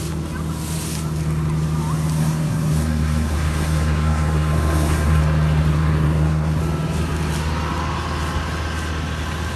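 Rice combine harvester's engine running steadily, a little louder in the middle, with rice stalks rustling as they are trampled.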